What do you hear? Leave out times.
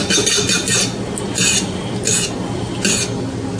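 A metal fork beating an egg into milk in a ceramic bowl.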